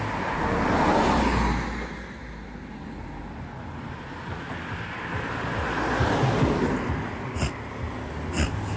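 Street traffic: vehicles passing by, two swelling rushes over a low steady rumble, with a few sharp clicks near the end.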